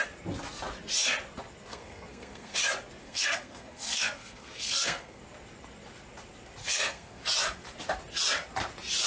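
Short, sharp hissing exhalations, one with each Muay Thai strike of a jab, elbow and knee combination. About ten come in loose groups.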